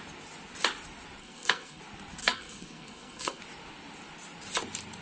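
A wide-bladed kitchen knife chopping a red onion on a wooden cutting board: six sharp chops, about one a second, with a longer pause before the last.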